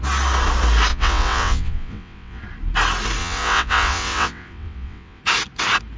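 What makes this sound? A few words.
airbrush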